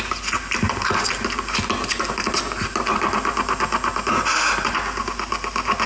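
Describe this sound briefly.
A man breathing and panting into a close headset microphone.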